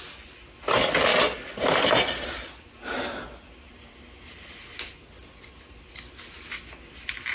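Small hand tools being handled: two short scraping, rattling noises about a second and one and a half seconds in, a softer one just after, then a few light clicks.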